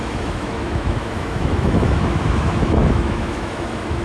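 Low rumbling background noise with a faint steady hum, swelling briefly around two to three seconds in.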